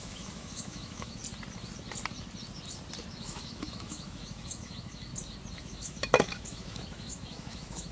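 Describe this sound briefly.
Liquid poured from a plastic bottle into a clay pot holding a whole duck over a wood fire.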